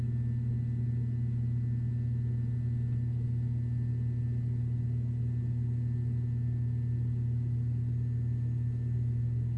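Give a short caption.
Turboprop airliner engine and propeller heard from inside the cabin: a loud, steady low drone.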